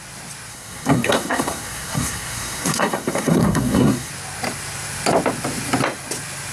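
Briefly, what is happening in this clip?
Wooden boards and sticks knocking and clattering as they are handled and set down, in a dozen or so irregular knocks and short clatters.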